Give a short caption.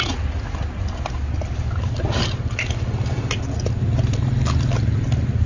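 Two sloth bears eating peanuts off a concrete floor: irregular sharp crunches as they chew, over a steady low rumble.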